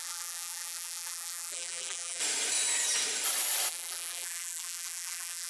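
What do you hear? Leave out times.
Small band saw cutting through a block of ash wood, a steady hiss of the blade in the wood, in several cut-together stretches.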